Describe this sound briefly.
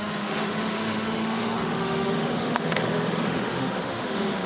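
Engine and road noise heard from inside a moving 4x4's cabin; the engine hum holds a steady pitch.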